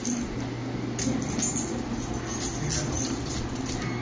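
Pomeranians scuffling on a hard tiled floor: light metallic jingling of collar tags and sharp clicks from claws on the tiles, in irregular bursts that are busiest between about one and three seconds in.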